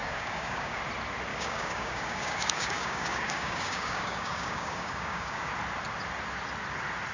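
Steady outdoor background noise, with a few faint clicks about one and a half to two and a half seconds in.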